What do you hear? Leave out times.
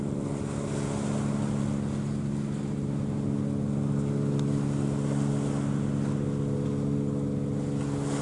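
A boat's engine running steadily, a low drone of several unchanging tones. Water noise and wind on the microphone lie over it, with the wind swelling briefly now and then.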